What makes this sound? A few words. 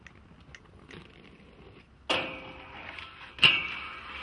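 inline skates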